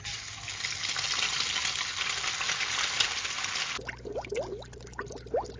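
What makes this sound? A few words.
water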